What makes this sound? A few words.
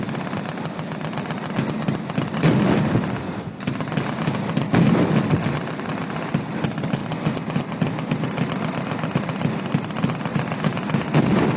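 machine gun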